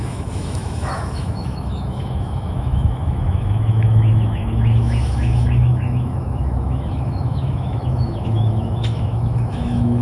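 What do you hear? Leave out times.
Outdoor background.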